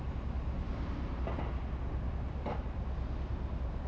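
Steady low rumble of midtown street traffic, with two brief sharp knocks about a second and a half and two and a half seconds in.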